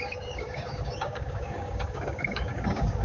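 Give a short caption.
Cabin noise inside a moving Mahindra Bolero: engine hum and road rumble with small rattles.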